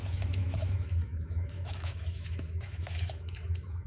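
Handling noise from hands working on car stereo wiring and connectors behind the dashboard: scattered clicks, rustles and scrapes over a steady low hum.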